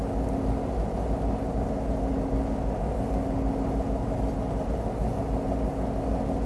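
Tractor tug's diesel engines running steadily: a low rumble with a steady hum over it, and water churning against the hull.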